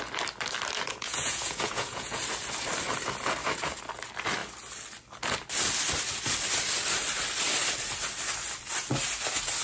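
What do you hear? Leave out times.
Thin plastic food bag crinkling and rustling as hands squeeze and knead mashed hanpen with corn and edamame inside it, with two short pauses.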